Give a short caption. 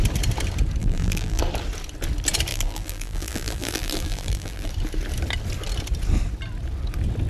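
Mountain bike ridden over a dirt forest trail: a steady low rumble with frequent clicks and rattles from the bike and its tyres.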